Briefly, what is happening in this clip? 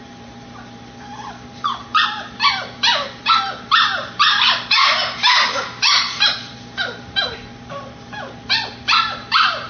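A Labradoodle puppy crying in its crate.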